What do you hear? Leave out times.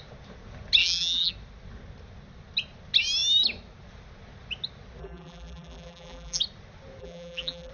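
Goldfinch × canary hybrid (mule) singing.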